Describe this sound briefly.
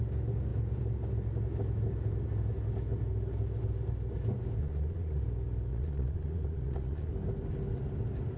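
1978 GMC Suburban's stock 350 V8 through dual glasspack mufflers, heard from inside the cabin while driving: a loud, steady low exhaust drone.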